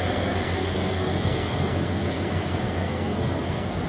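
Airbus A330's twin Rolls-Royce Trent 700 turbofans at taxi power as the airliner rolls past, a steady rushing noise with a low hum underneath.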